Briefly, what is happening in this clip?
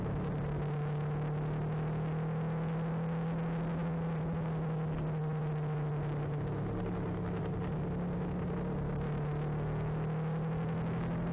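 Motorcycle engine running at road speed, its pitch rising and falling a few times with throttle and gear changes, over a steady rushing noise.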